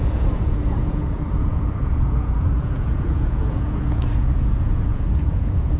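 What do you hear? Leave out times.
Steady outdoor street ambience: a continuous low rumble with a faint steady hum, and scattered voices of passers-by in the background.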